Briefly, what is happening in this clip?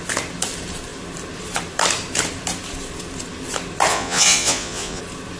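Hands handling tarot cards: a series of light, irregular clicks and taps, about a dozen.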